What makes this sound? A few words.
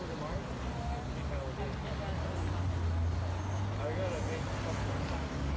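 traffic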